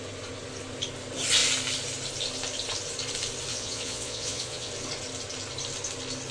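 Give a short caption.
Potato wedges dropped into smoking-hot oil in a kadai.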